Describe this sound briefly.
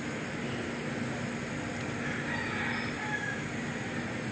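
Steady background hum and faint crowd murmur of a packed billiard hall, with no ball strikes.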